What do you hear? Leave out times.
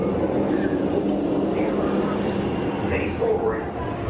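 Steel roller coaster train running along its track with a steady rumble, riders' voices over it.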